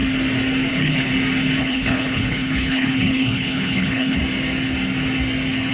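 Extra aerobatic airplane's engine and propeller heard from inside the cockpit, a steady drone with rushing air noise, played back over a hall's loudspeakers.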